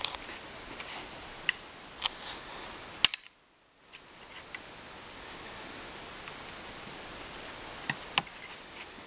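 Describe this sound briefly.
Gear and equipment handling in snow: scattered sharp clicks and rattles over a steady hiss while a man hauls a gear sled, kneels and shoulders a rifle.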